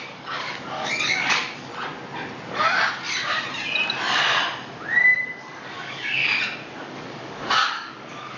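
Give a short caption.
Parrots calling in a long, busy string of squawks, screeches and chatter, broken by several short whistled notes.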